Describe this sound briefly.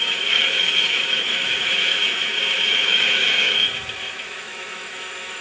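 WM210V benchtop metal lathe running with its chuck spinning an aluminium-alloy sewing-machine pulley.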